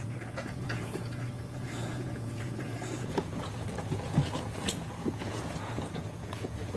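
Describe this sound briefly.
A puppy and a small dog playing close to each other: scattered small clicks and scuffles.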